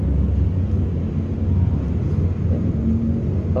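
Steady deep rumble of background noise with no clear beginning or end, with a man's voice briefly near the end.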